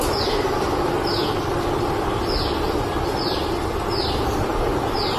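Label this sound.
bird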